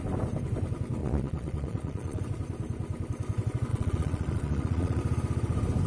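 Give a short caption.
A vehicle's engine running steadily while on the move along a road, with wind noise on the microphone.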